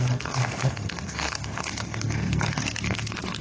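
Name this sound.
plastic bag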